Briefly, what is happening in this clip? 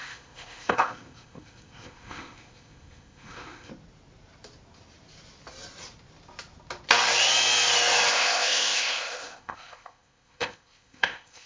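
Delta 36-040 8-1/4-inch compound miter saw cutting small pieces of wood.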